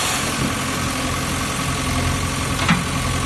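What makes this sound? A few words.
engine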